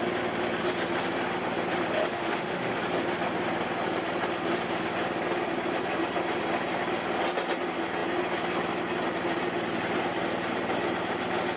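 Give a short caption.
Small petrol engine running steadily under a test run, belt-driving the pulley of a fish feed pelleting machine.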